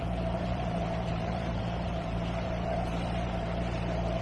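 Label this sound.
outboard motor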